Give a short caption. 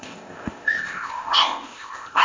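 Alaskan Klee Kai puppies yipping and barking as they play-fight.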